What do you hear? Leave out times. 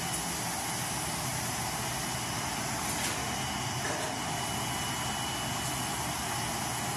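MTM1080 metalized film laminating machine running: a loud, steady mechanical hum and whir from its drives and rollers, with a faint high whine that comes and goes.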